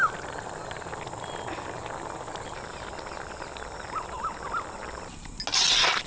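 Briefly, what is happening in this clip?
Thick curry simmering and bubbling in an iron kadai over a wood fire, with a few faint bird chirps.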